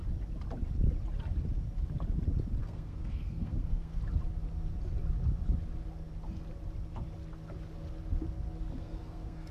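Wind buffeting the microphone on an open boat, with scattered light knocks and rattles as a mulloway is unhooked on the boat floor. A steady low hum, like a motor running, comes in a few seconds in.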